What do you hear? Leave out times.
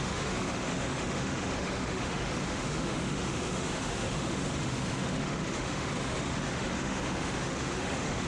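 Steady rush of air streaming past the cockpit of a Schweizer SGS 2-32 glider in flight, loud and unchanging throughout.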